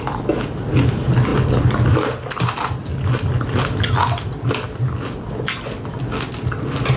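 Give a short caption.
Close-up biting and chewing of a candy apple.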